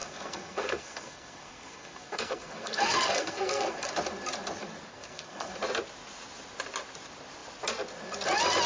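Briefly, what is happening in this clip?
Electric sewing machine stitching: a few short runs that speed up and slow down.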